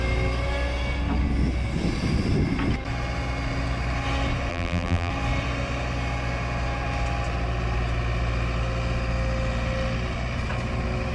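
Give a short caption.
Tata Hitachi Zaxis 120 excavator's turbocharged Isuzu diesel running steadily under working load while it loads a tipper truck.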